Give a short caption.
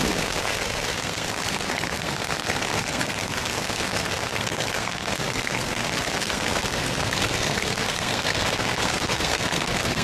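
Steady hiss of rain.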